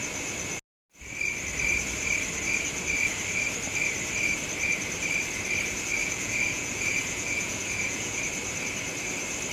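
Crickets chirping at night, faint. There is a steady chirp pulsing about twice a second with a higher continuous trill above it, broken once by a moment of complete silence about a second in.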